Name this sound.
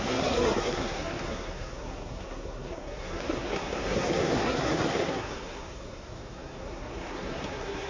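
sea waves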